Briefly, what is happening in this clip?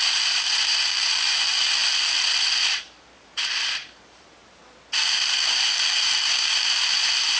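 Power drill running in three bursts, a high, even whirr.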